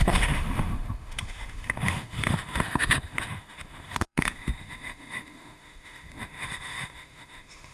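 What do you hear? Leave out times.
Camera handling noise.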